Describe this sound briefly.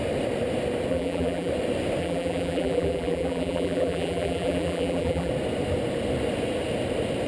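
Steady in-flight noise inside a glider cockpit: air rushing over the canopy with a constant drone, unchanging throughout.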